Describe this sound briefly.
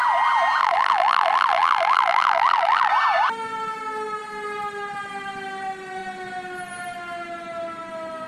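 Ambulance sirens.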